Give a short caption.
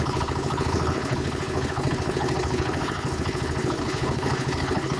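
Engine of a concrete mixer running steadily at one speed.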